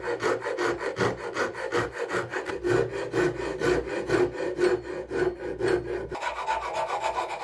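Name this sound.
wood rasp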